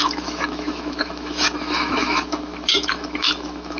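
Close-miked mouth sounds of someone eating: four short, sharp wet clicks and smacks spread over a few seconds, over faint room hiss.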